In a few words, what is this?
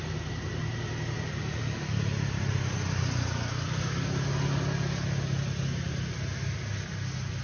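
vehicle engine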